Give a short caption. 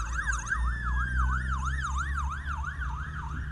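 Fire truck sirens from a DFES pump and light tanker responding.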